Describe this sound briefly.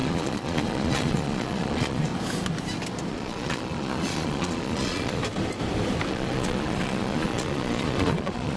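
Vehicle driving along a rough snow-covered track, heard from inside: steady engine and road rumble with frequent short knocks and rattles as it jolts over the bumps.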